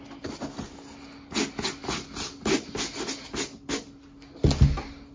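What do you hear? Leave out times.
Nylon brush dry-brushing a suede sneaker to clear off eraser crumbs.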